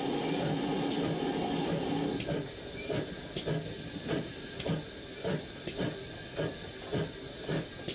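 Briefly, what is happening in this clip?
GWR pannier tank steam locomotive pulling away.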